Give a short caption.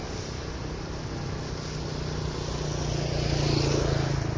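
A vehicle passing on the road.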